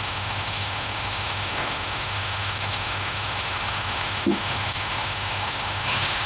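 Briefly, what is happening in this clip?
Thin beef roulade slices searing in hot butter in a stainless-steel pan.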